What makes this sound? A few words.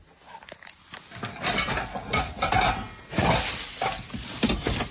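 clinking objects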